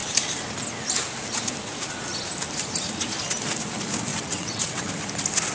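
A ridden horse walking on sand footing, its hooves making faint, irregular footfalls.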